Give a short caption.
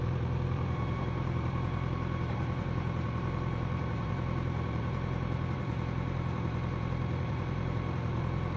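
Diesel engine of a JCB backhoe loader running steadily at close range, while the machine works its bucket.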